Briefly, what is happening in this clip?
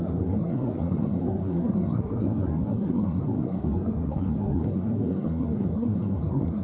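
Airbus A320neo cabin noise during descent on approach: a low, even, steady rush of airflow and engine noise heard inside the cabin over the wing, with the flaps extended.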